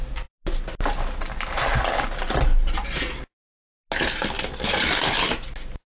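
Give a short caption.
A cardboard hobby box of 2022 Topps Chrome baseball cards being opened by hand. Its flaps scrape and tear, with a couple of dull knocks.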